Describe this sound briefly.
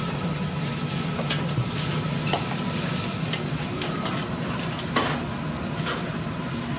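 Restaurant wok range running with a steady roar from the high-powered gas burner and exhaust hood, while a metal ladle stirs and scrapes noodles in the wok, giving a few scattered metal clinks over sizzling.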